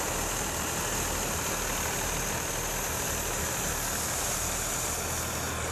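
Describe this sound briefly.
Tractor-powered wheat thresher running steadily: the Fiat 480's diesel engine drives the threshing drum and belts through its PTO shaft, with a constant low engine hum under an even whirring rush.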